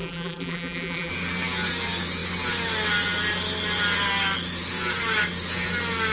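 Dremel rotary tool running with a small sanding drum, rounding over the corners of a wooden mug handle; its high whine wavers in pitch as the drum bears on the wood.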